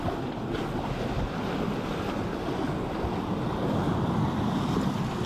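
Sea surf washing over shoreline rocks in a steady rush, with wind buffeting the microphone.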